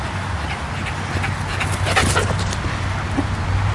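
A dog running up, giving a short cry about two seconds in, over a steady low hum.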